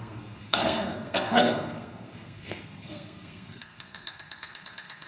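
A cough-like burst from a person about a second in, then a fast, even clicking, about eight clicks a second, for the last second and a half.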